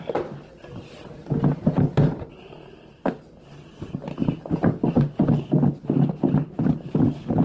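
Chicken wings being shaken in flour inside a lidded plastic bowl: the pieces knock dully against the container. There is a short group of knocks about one and a half seconds in, then a steady run of about three a second from about four and a half seconds in to near the end.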